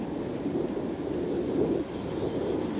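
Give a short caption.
Steady rushing noise of wind on the microphone and tyres rolling on pavement from a moving bicycle, with road traffic alongside.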